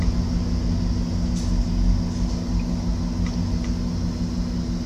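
Steady mechanical hum with a constant high hiss, broken by a few faint light ticks.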